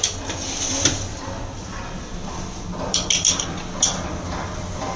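Light clicks and clinks of kitchen utensils and cookware being handled: one at the start and a quick cluster of three or four about three to four seconds in, over a steady low hum.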